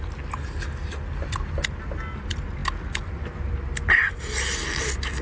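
Close-up wet eating sounds from biting and chewing a cooked octopus: many short sharp mouth clicks, and a louder wet bite about four seconds in, over a steady low rumble.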